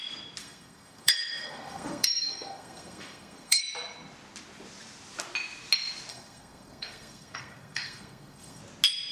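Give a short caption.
Loose tuned floor tiles clacking against their beds and ringing out short high notes as hands and knees press and rock them: about a dozen sharp strikes at uneven intervals, each note at its own pitch.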